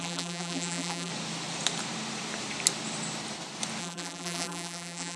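Footsteps of soldiers in dress shoes marching slowly on a stone plaza: faint, sharp heel clicks about once a second over a steady low hiss.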